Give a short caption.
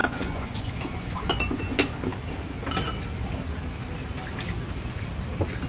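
Cutlery and dishes clinking as people eat: scattered light clicks and taps of utensils against bowls.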